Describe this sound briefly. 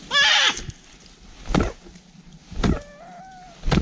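Wounded hare screaming.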